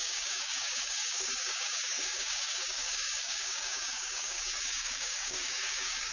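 Cubed brinjal (eggplant) frying in hot mustard oil in a steel wok: a steady sizzle.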